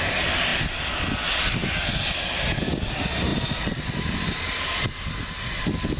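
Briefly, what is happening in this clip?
Airbus A320 turbofan engines at taxi power as the airliner taxis and turns, a steady whine.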